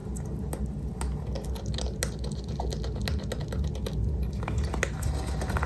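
A hamster's claws scratching and tapping at a painted wall: a scatter of small, irregular clicks over a faint low hum.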